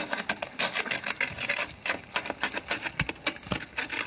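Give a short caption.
Crunching and scraping in packed snow, a dense, irregular run of sharp clicks, as a snow shovel works through the snow.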